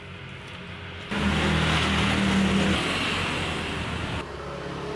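A motor vehicle engine running close by. It comes in suddenly about a second in, is loudest for the next couple of seconds, then eases off.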